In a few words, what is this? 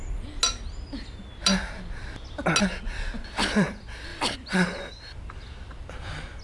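clinking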